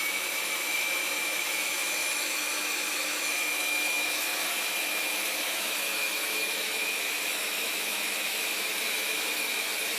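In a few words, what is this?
robot vacuum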